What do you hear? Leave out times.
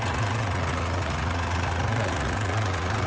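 Ferm belt-and-disc bench sander running with a steady electric motor hum.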